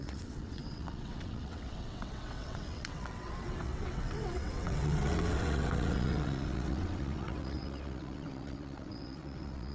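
A car drives slowly past, its engine and tyre noise swelling to a peak about five to six seconds in and then fading away. Insects chirp faintly in the background.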